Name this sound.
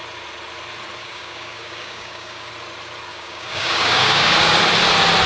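car engine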